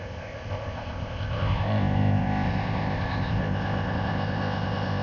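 Silent Partner Smart tennis ball machine's motors spinning up over about two seconds after a preset is selected on the remote, then running with a steady hum.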